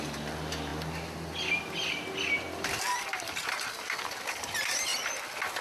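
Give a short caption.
Street ambience.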